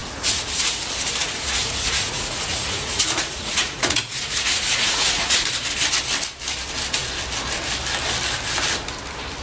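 Continuous rustling and scraping, thick with small clicks, dipping briefly about six seconds in.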